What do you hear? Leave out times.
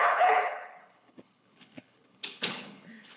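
Border collie barking in quick bursts.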